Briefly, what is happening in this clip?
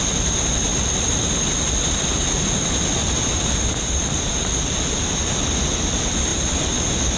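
Steady rushing roar of a river waterfall and whitewater pouring over the drop, with a thin, steady high whine on top.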